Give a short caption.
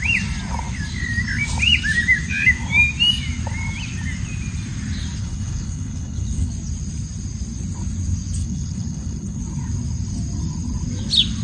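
Small birds chirping and twittering in scattered bursts over a steady low rumble.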